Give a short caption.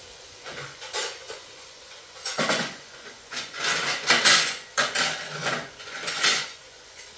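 Tableware clinking and clattering as a dining table is set.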